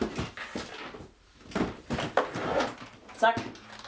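Metal latches and aluminium frame of a make-up artist's trolley case clicking and clacking as the top section is unlatched and lifted off, a series of sharp knocks with a short lull in the middle.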